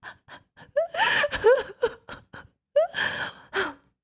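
A woman laughing wordlessly: a few short breathy huffs, then two longer breathy bursts of laughter with gasping breaths.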